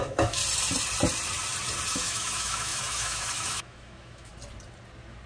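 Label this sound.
water tap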